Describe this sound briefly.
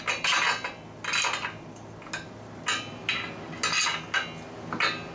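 Steel wrench clinking against a nut and anchor bolt as it is fitted on and turned again and again, tightening a concrete anchor that holds a steel stand's base plate.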